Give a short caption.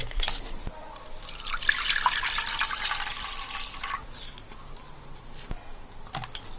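Water dripping.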